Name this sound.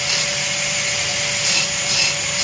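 drill grinding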